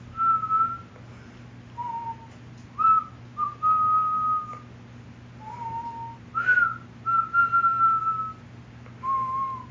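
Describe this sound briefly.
A person whistling a meandering tune by mouth: short single notes, some sliding up into the next, in phrases with brief pauses between them.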